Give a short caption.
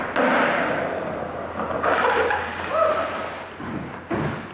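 Skateboard wheels rolling across a concrete warehouse floor, with several thuds and clacks from the board as a nollie backside heelflip is tried.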